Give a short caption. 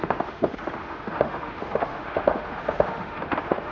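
Horses' hooves clopping on a dirt road, an irregular clatter of knocks from a ridden horse and a buggy horse, over a steady hiss.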